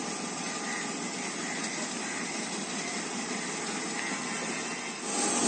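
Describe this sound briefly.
Class M7 diesel-electric locomotive's GM 8-645E V8 two-stroke diesel engine running steadily.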